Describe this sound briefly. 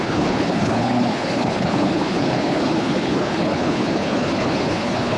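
Lockheed P-38 Lightning's two Allison V-12 engines running as the plane taxis past, a loud steady engine and propeller noise.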